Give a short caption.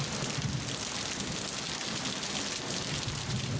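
Heavy tropical rain pouring steadily onto foliage, ground and thatch.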